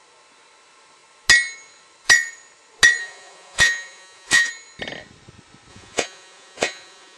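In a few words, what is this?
hammer on anvil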